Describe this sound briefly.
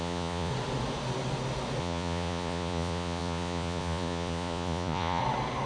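Large ventilation fan running steadily: a low hum over a broad rush of air.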